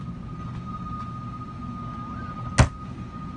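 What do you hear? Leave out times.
Steady low hum inside an empty Embraer E190-E2 airliner cabin.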